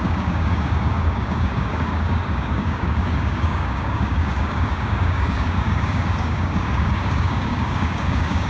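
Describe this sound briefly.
Freight train tank cars rolling past: a steady low rumble of steel wheels on the rails, with a few faint clicks.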